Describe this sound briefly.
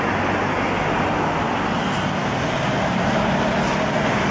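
City street traffic: a steady hum of cars driving past on a busy boulevard.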